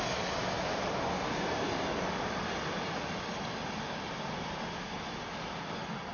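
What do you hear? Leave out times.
Long freight train of covered hopper wagons rolling past, a loud steady rumble and rush of wheels on rail.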